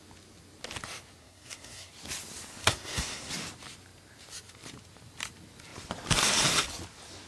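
Scattered rustles, taps and clicks of movement close to the microphone, with a louder rustle lasting about a second near the end and two sharp clicks just after it.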